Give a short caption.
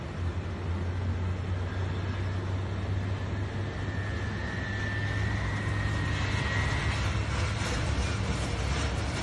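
Boeing 747 jet engines running on the ground.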